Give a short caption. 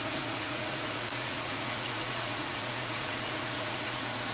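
Aquarium filter and water pump running steadily, water trickling over a constant hum.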